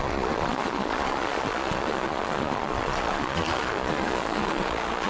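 Sea water surging and washing among shoreline rocks, with wind buffeting the microphone. A short sharp noise comes about three and a half seconds in.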